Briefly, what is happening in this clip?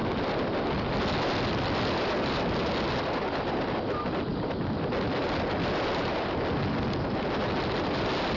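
Heavy wind buffeting on the microphone over the noise of a moving vehicle on the road.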